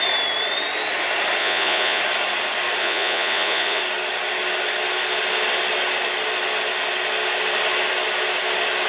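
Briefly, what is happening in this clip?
Abrasive cut-off saw disc grinding a small metal piece held by hand, a high whine over a steady grinding hiss.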